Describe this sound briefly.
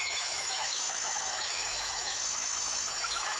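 Outdoor birds-and-insects ambience.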